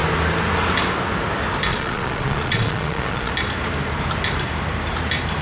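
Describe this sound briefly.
Dutch automatic level crossing clearing after a train.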